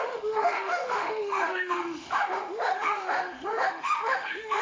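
Three-month-old Border Collie puppy barking and yipping over and over, about two or three a second, in excited play while tugging on a toy.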